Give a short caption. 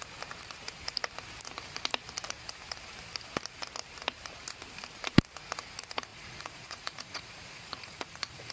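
Small open wood fire crackling and popping in dense, irregular sharp snaps over a steady sizzling hiss from a coconut snail roasting in its shell on the fire.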